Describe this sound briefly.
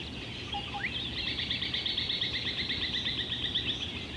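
A chorus of many wild birds chirping and calling over one another without a break.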